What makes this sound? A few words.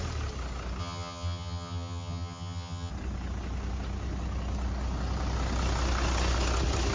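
truck engine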